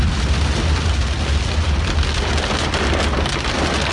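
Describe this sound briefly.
Heavy downpour on a car's roof and windshield, heard from inside the cabin as a steady hiss, over a constant low rumble of the car.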